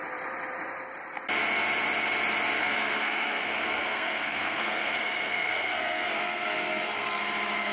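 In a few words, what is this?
tractor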